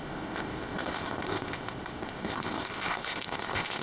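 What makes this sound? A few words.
plastic bag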